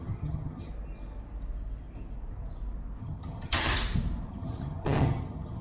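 Hand staple gun fired twice, about a second and a half apart, sharp snapping shots that fix the tensioned wire to a wooden honey-super frame. Faint clicks of tool handling sit around them.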